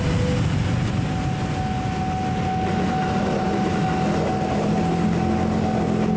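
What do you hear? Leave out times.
Motorcycle and car engines running at a busy railway level crossing while a KRL commuter electric train passes.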